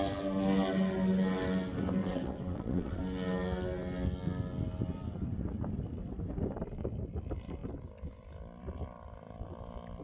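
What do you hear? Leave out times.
Giant-scale Extreme Flight Slick 580 RC aerobatic plane's GP 178cc gas engine swinging a 30x13 propeller in flight, its pitch rising and falling with the throttle.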